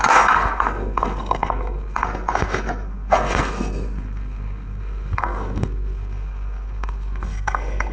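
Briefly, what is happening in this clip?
Irregular knocks, thuds and clicks, with about seven louder ones spread through, over a steady low hum.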